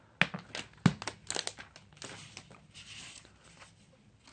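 Thin clear plastic wrap crinkling as it is pulled off an iPad mini and handled, with a few sharp knocks, the loudest about a second in. The rustling fades toward the end.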